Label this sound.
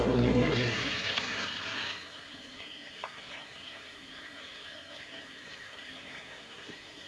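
water tap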